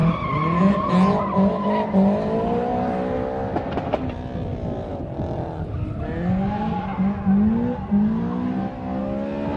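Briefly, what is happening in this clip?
Honda Civic hatchback's engine revving hard up and down again and again as the car slides through a course, with stretches of steady tyre squeal.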